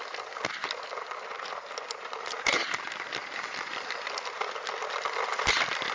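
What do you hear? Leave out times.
Lego electric train motor running steadily as the train rolls around the track.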